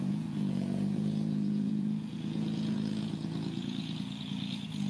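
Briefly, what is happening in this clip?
Six-wheel dump truck's diesel engine running under load while hauling soil, a steady deep drone at a nearly constant pitch.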